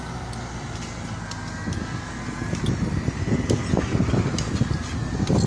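JCB backhoe loader's diesel engine running while its rear backhoe digs, growing louder and more uneven about halfway through, with rapid low knocking and clatter.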